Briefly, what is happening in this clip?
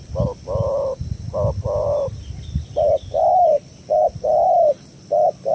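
Spotted dove cooing.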